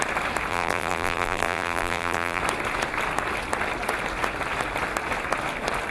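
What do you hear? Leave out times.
Large audience applauding steadily, a dense even clapping for the award winners.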